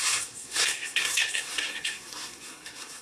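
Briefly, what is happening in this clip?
Vegetable peeler and kitchen knife working on an apple over a plate: soft scraping of peeling, with irregular clicks and a few sharper knocks of the tools against the plate as the apple is cut into pieces.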